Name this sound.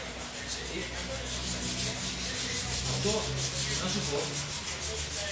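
sander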